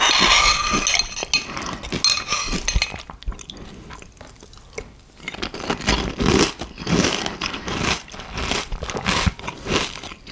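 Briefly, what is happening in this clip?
Close-miked chewing of crunchy Cini Minis cinnamon cereal: loud crunching in several bouts, separated by short quiet pauses.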